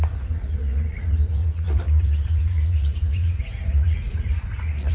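Outdoor rural ambience: faint bird chirps over a steady low rumble, with a few faint knocks.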